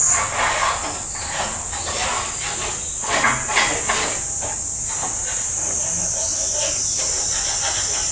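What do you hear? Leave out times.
Cicadas shrilling steadily in a high, even buzz.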